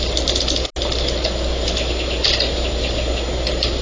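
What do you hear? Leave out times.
Computer keyboard typing in irregular bursts of keystrokes as code is entered, over a steady low hum.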